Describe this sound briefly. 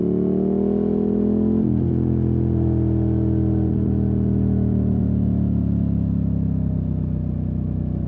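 KTM 1290 Super Adventure S's 1301 cc V-twin running through an aftermarket Wings exhaust, revs climbing and dropping through the gears with sharp breaks at each shift.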